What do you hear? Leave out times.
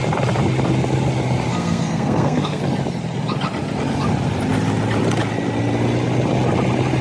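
Small motor scooter engine running under way, its pitch rising and falling repeatedly as the rider speeds up and slows down.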